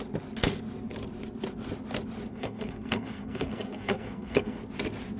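Monkey shadow puppets on rods bouncing on the stage, tapping and scraping against it about twice a second, with rubbing in between.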